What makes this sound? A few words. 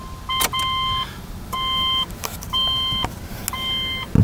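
car chime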